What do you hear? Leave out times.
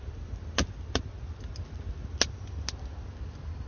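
Newly lit wood fire of split kindling and dry grass crackling in an earthen fireplace.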